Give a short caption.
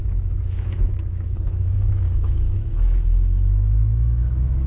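Vehicle engine and road noise while driving, the engine note climbing several times as the vehicle speeds up through the gears.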